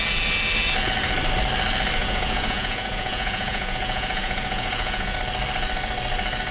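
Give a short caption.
Steady machine-like hum with a thin whine.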